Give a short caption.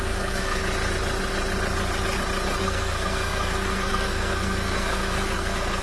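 Hyundai Porter truck's engine idling steadily with the air conditioning switched on, heard up close in the open engine bay while refrigerant is being charged into the system.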